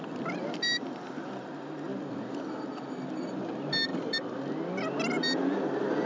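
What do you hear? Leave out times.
Car engine and road noise heard from inside the car while driving slowly through traffic.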